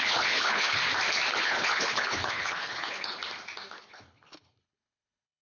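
Audience applauding, the clapping thinning and fading out about four seconds in.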